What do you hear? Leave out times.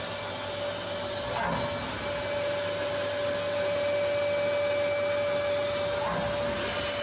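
Colchester Tornado T8M CNC lathe running under power: a steady machine hum with a held whine, a few sharp clunks.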